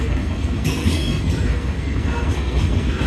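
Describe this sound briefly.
Freight train's tank cars and covered hoppers rolling past: a steady low rumble of steel wheels on rail, with scattered clicks and short high wheel squeals.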